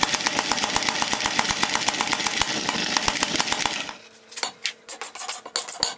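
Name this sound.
power hammer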